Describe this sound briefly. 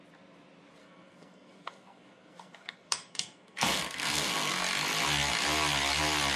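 Cordless electric ratchet driving a muffler mounting bolt.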